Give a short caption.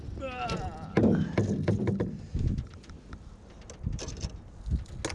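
Knocks and clicks of handling in a small aluminium boat.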